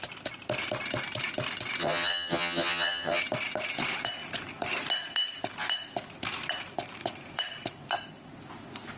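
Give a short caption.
Granite mortar and pestle pounding coriander seeds with other spice-paste aromatics.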